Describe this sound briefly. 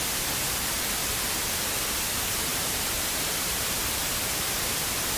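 Steady hiss of recording noise.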